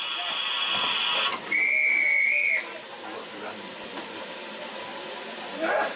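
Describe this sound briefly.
Steam tank locomotive hissing steam.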